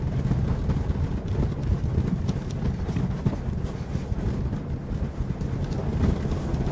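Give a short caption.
Narrow-track Japanese off-road vehicle driving over a loose gravel and rock mountain track, heard from inside the cabin. A steady low rumble from the engine and tyres is broken by frequent irregular knocks of stones under the wheels.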